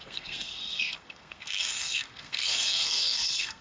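Fly reel's drag whining as a hooked bonefish runs and pulls line off, in three spells with the pitch rising and falling.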